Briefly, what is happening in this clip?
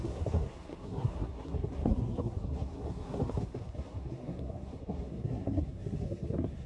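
Wind buffeting a phone microphone at speed, with the rushing hiss of riding down through soft snow; uneven gusts throughout.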